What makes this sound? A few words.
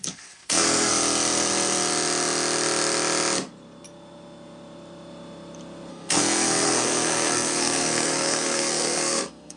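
air chisel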